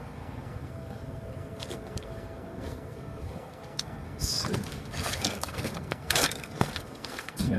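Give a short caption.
Handling noise.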